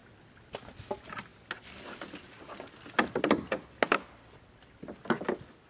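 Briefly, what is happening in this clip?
Irregular clusters of knocks and clatter that come and go in several bursts.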